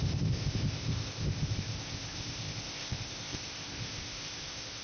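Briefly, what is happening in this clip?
Steady high hiss of dry-dock work noise.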